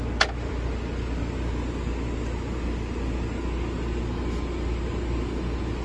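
Steady hum and rush of an RV air conditioner running, with a single sharp click about half a second in.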